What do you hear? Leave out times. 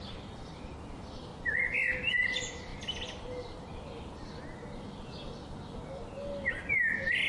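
Birds singing.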